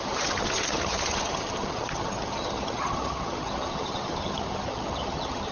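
Rustling and crackling of leaves and twigs in forest undergrowth for about a second, then a single sharp snap; after that only a faint steady hiss with a few faint high peeps.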